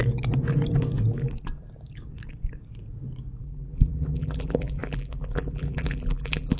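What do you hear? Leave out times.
Close-miked wet chewing of soft jelly candy, with a dense stream of small sticky clicks from the mouth.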